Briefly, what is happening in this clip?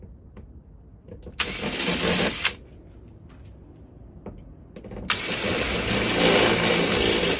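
DeWalt cordless drill boring through the Sprinter van's steel roof panel to widen a pre-drilled hole. It makes two runs.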